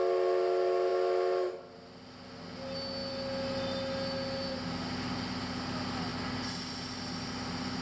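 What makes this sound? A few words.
steam whistle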